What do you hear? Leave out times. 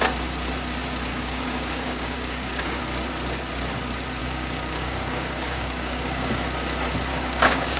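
SuperSplit kinetic log splitter's small gas engine running steadily.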